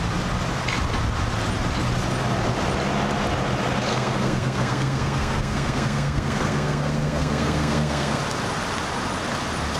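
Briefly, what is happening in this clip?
Street traffic.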